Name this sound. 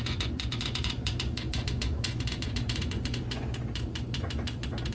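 scraping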